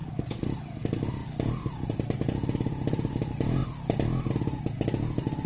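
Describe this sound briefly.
Trials motorcycle engine running with short, repeated throttle blips as the rider works through the section.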